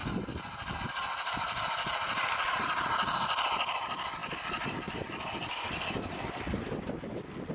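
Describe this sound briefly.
O gauge model steam locomotive and coach running along garden-layout track, with steady wheel and motor noise.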